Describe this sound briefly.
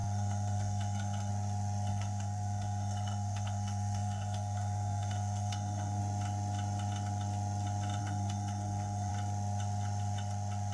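Homemade Farnsworth fusor running under high voltage: a steady low electrical hum with a buzzing, fast ticking over it, not changing throughout.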